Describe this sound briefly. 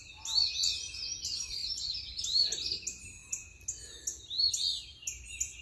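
Birds chirping.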